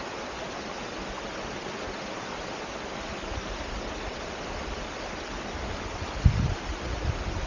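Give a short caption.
Steady rushing of a small forest stream cascading over rocks just below.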